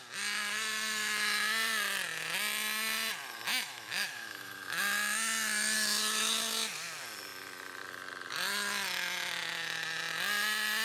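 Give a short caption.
Small two-stroke nitro glow engine of an OFNA Ultra LX Comp 1/8-scale RC buggy, revved up and down in repeated bursts as the car is driven, its pitch climbing and falling with each burst.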